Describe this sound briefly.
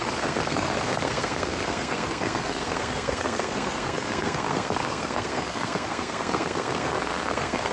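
Heavy rain falling steadily on tiled roofs and paved ground: an even, dense hiss that keeps up without let-up.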